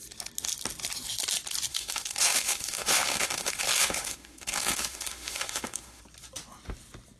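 Foil wrapper of a Topps trading-card pack being torn open and crinkled by hand, a dense crackling that is loudest in the middle and fades to a quieter rustle near the end as the cards come out.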